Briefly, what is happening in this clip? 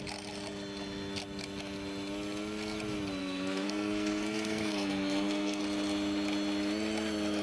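Electric outrunner motor and propeller of a radio-controlled Tiger Moth biplane model running at low power as it taxis on the grass.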